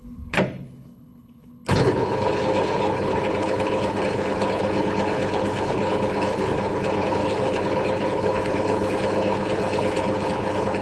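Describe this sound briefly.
Small metallic clicks of a threading die holder being handled on a threaded screw blank in a stopped lathe chuck, over a faint steady hum.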